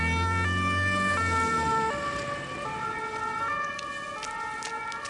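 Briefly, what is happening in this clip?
Two-tone emergency siren of a German police vehicle, switching back and forth between two pitches and fading as it moves away.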